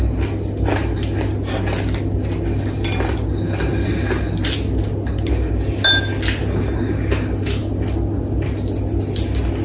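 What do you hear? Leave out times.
Light clicks, taps and scrapes of fingers and brittle dried fish on a ceramic plate.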